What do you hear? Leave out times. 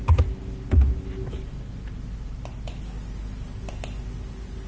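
Computer keyboard and mouse clicks, sparse and irregular.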